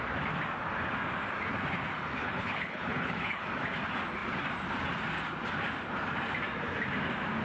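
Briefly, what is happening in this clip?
Freight train of intermodal flat wagons carrying lorry trailers and containers passing close by at speed.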